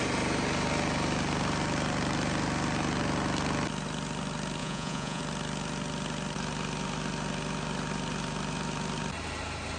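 Engine running steadily at constant speed while a grain auger loads canola into a truck trailer, with a rush of grain flow mixed in. The sound shifts abruptly about three and a half seconds in and again near the end.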